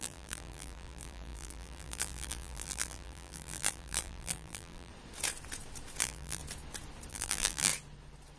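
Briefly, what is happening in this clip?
3x3 speed cube turned rapidly by hand.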